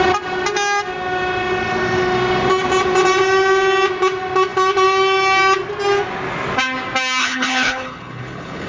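Truck air horns sounding: one long held horn note for about five seconds, then a shorter, lower-pitched blast about six and a half seconds in, with more horn sounds near the end.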